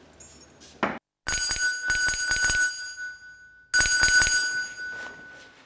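Brass servants' bell jangling rapidly, rung from a bell-pull: two bursts of quick strikes about a second apart, each leaving a ringing tone that fades. A short knock comes just before the first burst.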